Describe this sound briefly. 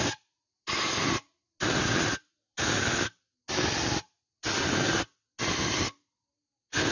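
Pressure washer jet hissing as it blasts a cylinder head clean.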